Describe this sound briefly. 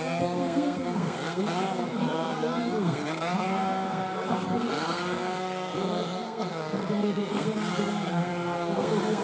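Several two-stroke 116cc underbone racing motorcycles running hard past and through a corner, their engine notes overlapping and gliding up and down in pitch as they rev, back off and pull away.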